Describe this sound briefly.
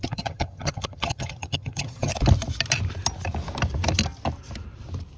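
Irregular clicking, knocking and rattling of hand tools and plastic and metal parts being worked on at the clutch pedal assembly under the dashboard.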